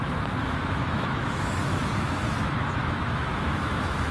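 Steady outdoor background noise: an even hiss with a low, uneven rumble underneath and no distinct event.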